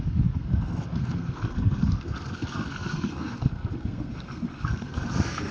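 Water splashing and gurgling from a homemade pedal kayak's pedal-driven rotating side paddles as it is pedalled along, over a low, uneven rumble.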